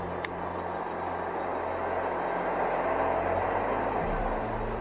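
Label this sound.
truck engine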